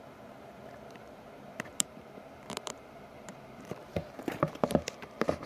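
Handling noise from a phone camera held against an ant-farm enclosure: a run of irregular light taps and clicks starting about one and a half seconds in, thickest around four seconds in, over a steady low room hum.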